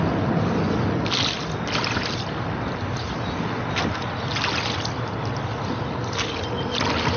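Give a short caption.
Wooden oars of a rowing boat dipping and pulling through river water.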